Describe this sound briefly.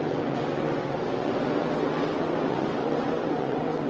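Several dirt-track stock cars racing on a clay oval, their engines rising and falling in pitch as they lift into the turns and accelerate off them. The sound swells louder several times as cars go past.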